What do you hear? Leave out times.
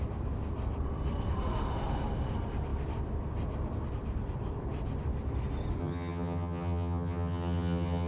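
Scratching of writing on paper, in stretches of fine, quick strokes, over a steady low room rumble: library study ambience.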